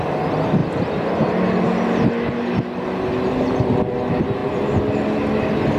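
Aircraft engines running steadily at low power while an aircraft taxis, a mix of low hum tones and rushing noise, with some wind on the microphone.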